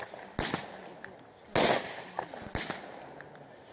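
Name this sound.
firework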